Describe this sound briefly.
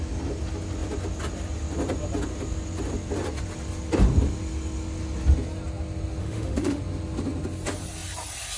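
Compressed-air spray gun hissing in long blasts as it sprays a cleaning mist over an excavator swing motor housing, breaking off briefly several times as the trigger is released.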